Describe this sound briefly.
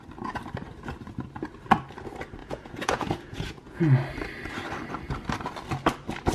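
Hands unwrapping and opening a cardboard trading-card kit box: plastic wrapping crinkling and cardboard flaps rustling, with irregular clicks and scrapes.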